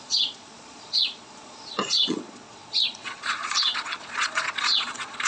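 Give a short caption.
Papad frying in hot oil in an aluminium karahi.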